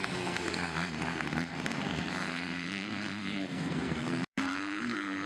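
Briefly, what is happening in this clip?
MX2 motocross bikes racing on a dirt track, their engines revving up and falling back again and again as they accelerate, shift and pass.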